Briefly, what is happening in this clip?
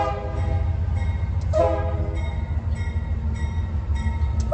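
CSX GE diesel freight locomotives approaching and passing, a steady low engine drone.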